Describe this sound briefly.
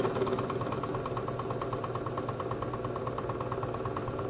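Benchtop drill press motor running while a 5/8-inch bit enlarges a pilot hole.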